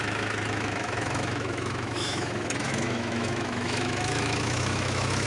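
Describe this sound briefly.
Mahindra 585 XP Plus tractor's diesel engine running steadily while pulling a seed drill, growing gradually louder.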